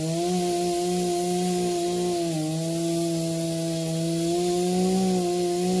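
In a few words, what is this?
chainsaw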